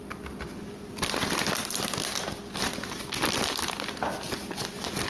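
Plastic bag of shredded cheese crinkling in irregular bursts as a hand reaches in and pulls out a handful. It starts about a second in.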